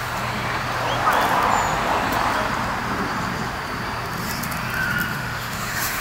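Outdoor ambience: faint voices of people, footsteps and a few short bird chirps.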